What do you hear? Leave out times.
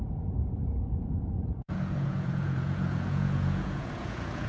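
Car interior road noise: a steady low rumble of a car driving, heard from inside the cabin.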